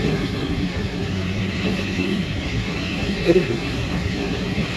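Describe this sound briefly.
Grain hopper wagons of a freight train rolling slowly past on the rails: a steady rumble of wheels and running gear.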